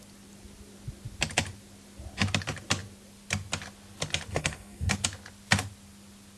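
Keystrokes on an Amstrad NC100 notepad computer's keyboard: a few scattered key presses, then quick runs of typing that stop about five and a half seconds in.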